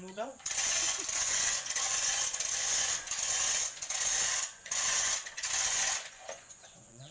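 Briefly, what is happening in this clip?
Manual chain hoist being hauled to lift an engine.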